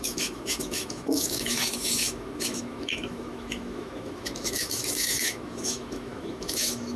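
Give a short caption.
A small knife peeling the skin off a raw jicama in short scraping strokes, between many sharp, crisp clicks from biting and chewing the crunchy flesh.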